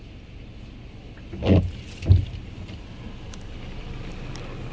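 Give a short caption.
Istobal Flex-5 touchless car wash heard from inside the car: a steady rush of spray and machine noise.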